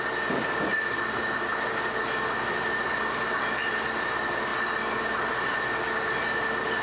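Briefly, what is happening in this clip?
ALTEC PVN 20/6 monoblock rotary filler and roll-on capper running steadily, filling glass spirits bottles.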